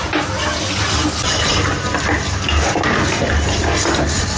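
Wooden spatula stirring pieces of cooked mutton through hot oil and ginger-garlic paste in a pot: a steady sizzle of frying with scrapes and a few knocks of the spatula against the pot, the sharpest about three seconds in.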